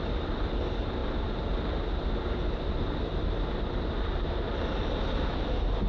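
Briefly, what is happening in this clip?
Steady low engine rumble of an articulated lorry creeping slowly around a tight corner close by, mixed with a motorcycle's parallel-twin engine idling and some wind noise on the microphone.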